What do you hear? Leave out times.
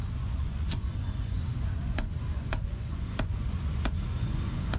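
Heavy meat cleaver chopping roast meat on a thick round wooden chopping block: sharp knocks at an irregular pace, sometimes in quick runs. Underneath runs the steady low rumble of motorbike and car traffic.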